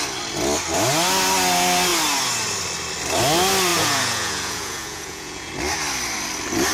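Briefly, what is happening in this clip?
Two-stroke chainsaw cutting through the limbs of a felled tree, its engine revving up under the throttle and dropping back between cuts over and over.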